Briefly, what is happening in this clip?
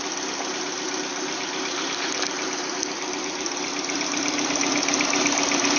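Toyota 4A-G twin-cam inline-four with side-draft carburetors idling steadily in an open engine bay.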